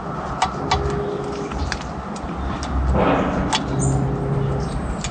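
Great spotted woodpecker pecking at suet balls in a wire feeder: a handful of sharp, irregular taps, with a brief rustle near the middle. Faint chirps from other birds and a steady low hum sit in the background.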